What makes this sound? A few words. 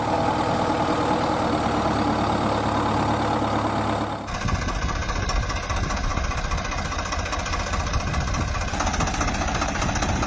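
engine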